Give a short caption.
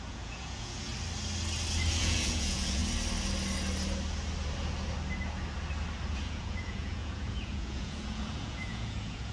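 A motor vehicle passes.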